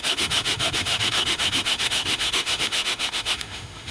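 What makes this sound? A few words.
hand saw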